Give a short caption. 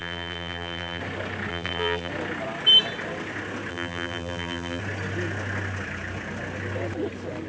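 A vehicle engine running steadily under background voices.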